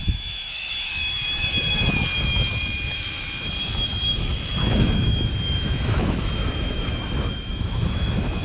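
Electric motor and propeller of a handmade foam RC model plane, a Hellcat replica, whining steadily in flight, the pitch wavering slightly. Wind buffets the microphone with irregular low rumbles.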